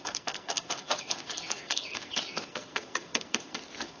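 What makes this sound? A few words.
brush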